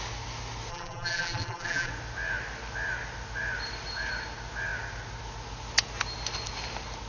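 A crow cawing, a run of about seven caws at roughly two a second, then two sharp clicks about five and a half seconds in.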